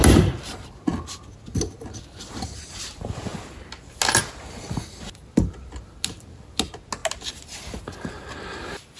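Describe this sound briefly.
Small metal parts and tools clicking and clattering against a snowmobile carburetor's body as it is taken apart and its jets and screws are handled.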